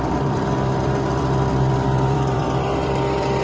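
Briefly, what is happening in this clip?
Hangkai 3.6 hp two-stroke outboard motor, freshly broken in, running steadily at cruising throttle and pushing a small aluminium jon boat.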